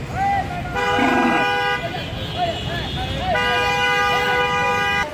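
Vehicle horns honking in street traffic: a steady blast of about a second, then a longer one of nearly two seconds, over traffic noise.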